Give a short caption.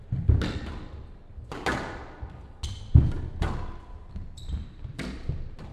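Squash rally: the ball cracks off the racquets and smacks the front and glass side walls in a fast, irregular series of sharp echoing hits.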